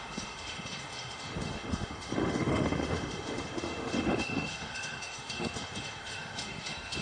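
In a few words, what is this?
crossing bell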